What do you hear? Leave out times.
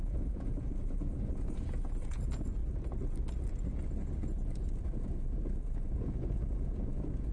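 A vehicle on the move, heard from on board: a loud, steady low rumble of engine and road noise with scattered knocks and rattles.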